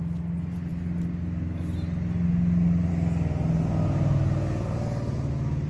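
A motor vehicle's engine running with a steady low drone that grows louder about two seconds in, its pitch shifting a second or so later.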